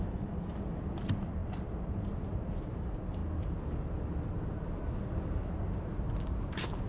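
Steady low rumble of downtown street traffic, with scattered short clicks and taps. The loudest is a brief sharp noise about seven seconds in.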